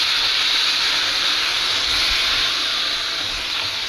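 Cold milk poured into a hot kadai of grated carrots cooked in sugar, hissing and sizzling as it hits the hot pan. The hiss swells in the first second, then slowly dies down.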